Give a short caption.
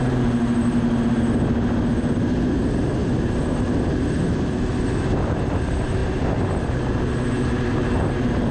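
RC boat's motor running hard with water rushing past the hull, heard from a camera on board.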